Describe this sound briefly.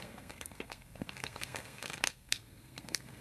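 Soft, irregular crinkling and rustling as hands hold and gently pull a person's head on a paper-covered headrest during neck traction, the paper and hair rubbing close to the microphone.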